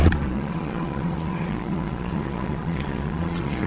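Steady low electrical hum, with two faint ticks near the end. A brief louder noise at the very start cuts off abruptly.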